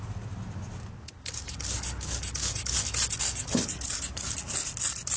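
Hand trigger spray bottle squirting Fluid Film undercoating onto a truck's front suspension: a quick run of short hissing sprays starting about one and a half seconds in, with one brief squeak near the middle.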